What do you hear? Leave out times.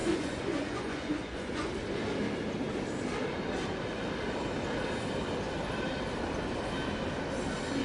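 CSX manifest freight train passing a grade crossing: a steady rumble of covered hopper cars rolling by.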